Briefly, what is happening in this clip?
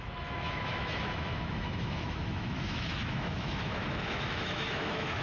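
Airbus A380's four jet engines at takeoff thrust through the takeoff roll and liftoff: loud, steady jet noise with a deep rumble.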